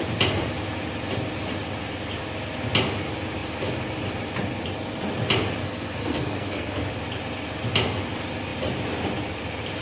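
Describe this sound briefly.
Automatic band saw blade sharpening machine running.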